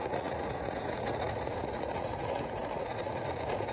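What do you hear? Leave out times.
Gas torch flame burning steadily with a continuous hissing rumble while it heats potassium metal in a steel spoon.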